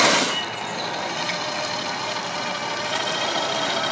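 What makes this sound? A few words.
gravel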